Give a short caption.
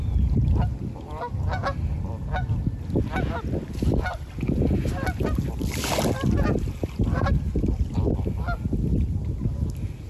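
Flock of Canada geese on the water honking, many short calls scattered throughout, over a steady low rumble.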